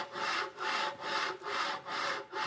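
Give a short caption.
HepcoMotion GV3 V-guide carriage pushed back and forth by hand along its V-slide rail strewn with wood chippings.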